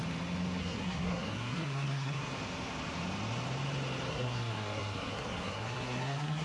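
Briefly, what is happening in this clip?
Pagani Huayra BC's twin-turbo V12 running at low speed.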